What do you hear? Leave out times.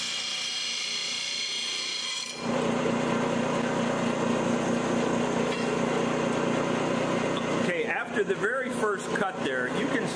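JET bench grinder's fine-grit wheel grinding the steel edge of a lawn tractor mower blade, a steady high-pitched grinding sound.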